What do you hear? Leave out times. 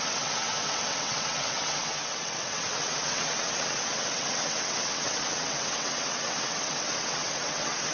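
River rapids rushing steadily over rocks, a loud, even noise of white water.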